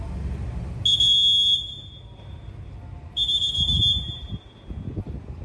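Two loud, steady, single-pitch whistle blasts, the first a little over half a second in and short, the second about a second later and longer.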